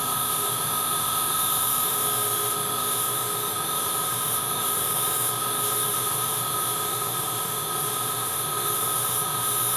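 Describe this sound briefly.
Airbrushing: a small motor runs with a steady hum under a high, constant hiss of air from the airbrush as it sprays paint. This is typical of an airbrush compressor feeding the airbrush.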